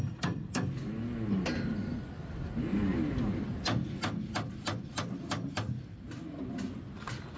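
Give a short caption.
Hammer knocking on steel wall formwork and its tie fittings, a series of sharp metallic blows at an irregular pace, some in quick runs. A steady low rumble of site or street machinery runs underneath.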